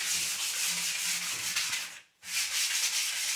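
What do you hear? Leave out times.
Sandpaper rubbed by hand over a plastered wall in rapid back-and-forth strokes, a dry scratchy hiss.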